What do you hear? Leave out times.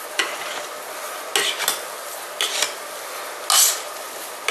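Wire balloon whisk stirring thick batter in a glass mixing bowl.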